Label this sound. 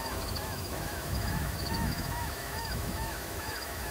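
birds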